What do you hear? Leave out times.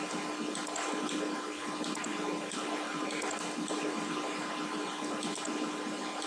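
Computer mouse clicking about a dozen times at irregular intervals, often in quick press-and-release pairs, as objects are selected and dragged. Underneath is a steady electrical hum and hiss.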